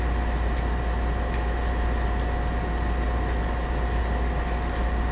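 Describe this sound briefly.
Steady low hum and hiss with two constant tones, the background drone of the room and recording setup, with a few faint light clicks scattered through it.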